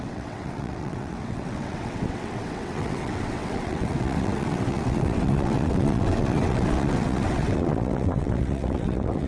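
Ocean surf breaking and washing up a sandy beach, swelling louder in the middle and peaking about five and a half to seven and a half seconds in, with wind buffeting the microphone near the end.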